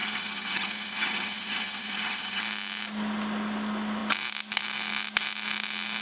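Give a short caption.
Wire-feed (MIG) welder laying a bead of angle-iron reinforcement onto a steel suspension arm: a steady crackling arc with a faint hum underneath.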